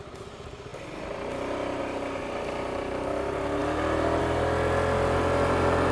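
Peugeot XP400 GT scooter's 400cc liquid-cooled engine accelerating, its pitch rising steadily and getting louder for about five seconds, then easing off near the end.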